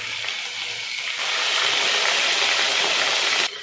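Fennel seeds, curry leaves and a spoonful of ginger paste sizzling in hot oil in a nonstick pan. The steady hiss grows louder about one and a half seconds in and cuts off suddenly just before the end.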